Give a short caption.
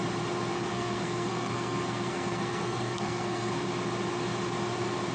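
T-fal air fryer running mid-cook: its convection fan gives a steady whir with a constant hum.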